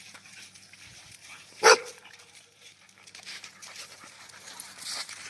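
A beagle puppy and a husky panting as they play-wrestle, with one loud, short bark about two seconds in.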